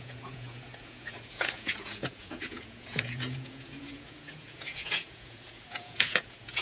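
Balsa wood sheets being handled on a worktable: scattered light taps and clicks as the sheeted wing panel is moved and set down.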